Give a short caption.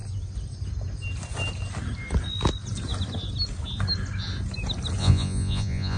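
Horses grazing close by: faint tearing and chewing of grass with a few soft thuds.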